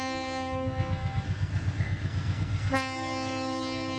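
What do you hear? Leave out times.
Diesel freight locomotive sounding its multi-chime air horn for a grade crossing.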